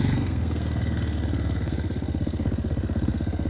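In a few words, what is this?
ATV engine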